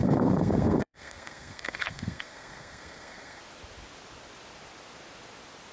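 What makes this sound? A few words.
wind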